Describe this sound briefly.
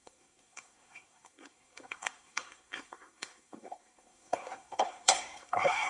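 Close-miked eating sounds: chewing and small clicks, with chopsticks tapping a metal pot.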